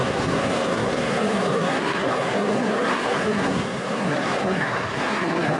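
Mercedes-Benz X250d pickup's diesel engine working hard under load as it climbs through deep mud, its mud tyres spinning and churning, a steady heavy rush of engine and mud noise.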